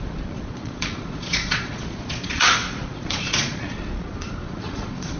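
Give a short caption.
Cardboard shipping box being cut open with a blade: packing tape slit and cardboard flaps worked loose, giving scattered clicks and rustles.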